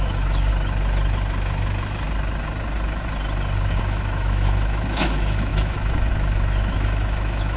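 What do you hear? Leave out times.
Mahindra 585 DI tractor's four-cylinder diesel engine running steadily at low revs.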